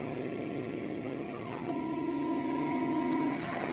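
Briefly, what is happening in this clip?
Monoprice Select Plus 3D printer printing: its stepper motors whine in shifting tones that glide up and down in pitch as the print head moves, over the steady whir of the cooling fan.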